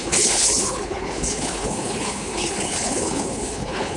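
Semi-automatic pet underpad packaging machine running: a steady mechanical rumble and clatter, with a brief hiss about half a second in.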